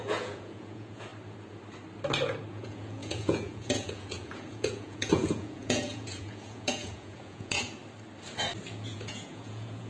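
Metal spoon stirring a dry puffed-rice bhel mix in a stainless steel pot, clinking and scraping against the pot's sides in a quick, irregular run of sharp clinks, thickest after about two seconds.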